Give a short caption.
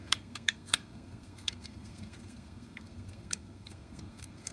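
Scattered light clicks and taps of small metal and plastic parts of a VW Beetle speedometer being handled and fitted back together.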